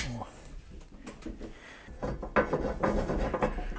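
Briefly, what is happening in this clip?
Steel coil return springs and their hooks clinking and rattling against the steel frame of a bottle-jack shop press as they are hung in place, with scattered metallic knocks and clatter.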